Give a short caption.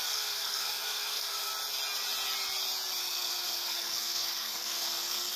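Nagasaki angle grinder with a small cut-off disc cutting a steel rod: the motor's whine drops in pitch as the disc bites, over a harsh high hiss of cutting.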